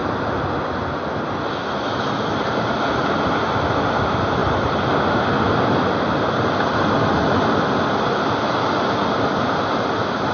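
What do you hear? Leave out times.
Surf breaking and washing up a sandy beach.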